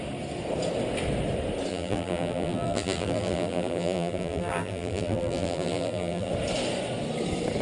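BMX bike tyres rolling over wooden and concrete skatepark ramps: a steady low rumble, with a few sharp knocks about two and a half and four and a half seconds in.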